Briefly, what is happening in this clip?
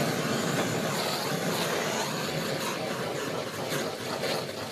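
Handheld gas blowtorch burning with a steady hiss as it is played over a plucked partridge to singe off the last of the down and feathers.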